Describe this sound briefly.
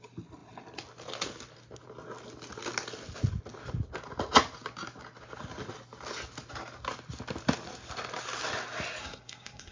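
A trading-card box being opened and its foil packs ripped open.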